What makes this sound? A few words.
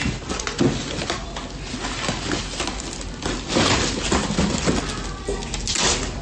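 packing tape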